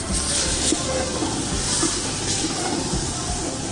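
Wooden spoon stirring and scraping frying onions, spices and tomato paste in a metal pot, over a low sizzle, with two sharp knocks of the spoon against the pot, about a second in and near the end.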